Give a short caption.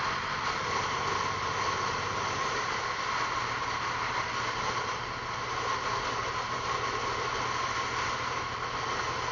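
A vehicle running steadily: a low engine hum that shifts in pitch a couple of times, over a constant whine and a noisy hiss.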